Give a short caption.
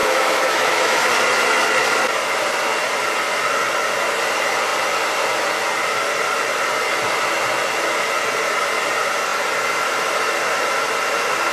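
Handheld hair dryer blowing steadily on a wig cap at the hairline, a constant rush of air with a faint motor whine.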